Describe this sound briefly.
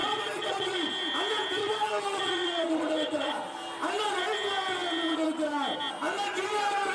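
A voice shouting continuously in long falling phrases.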